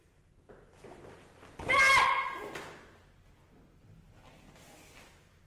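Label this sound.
shout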